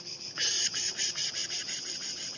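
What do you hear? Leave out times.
Insects singing.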